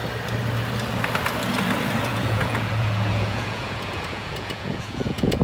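A miniature railway locomotive passing: a steady low hum that swells and fades, with scattered light clicks.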